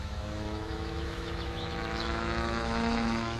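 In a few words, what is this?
RC helicopter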